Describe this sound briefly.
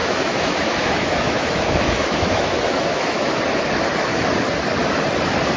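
Sea surf breaking and washing up a flat sandy beach: a steady rush of waves and foam.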